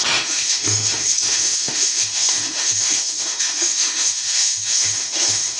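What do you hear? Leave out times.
Wooden spoon stirring and scraping a roux-based sauce in a metal frying pan, with a steady sizzling hiss from the hot pan as cod cooking water is worked into the butter and flour.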